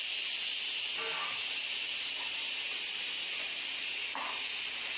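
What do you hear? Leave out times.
Onions, green chillies, ginger and garlic sizzling in hot oil in a pressure cooker pot while a metal spatula stirs them. There are a few sharp taps of the spatula against the pot. The mix is being sautéed until the raw smell of the ginger and garlic goes.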